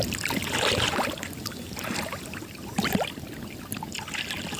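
Sea water sloshing and lapping around people wading chest-deep, with a couple of short, sharper splashes about one second and three seconds in.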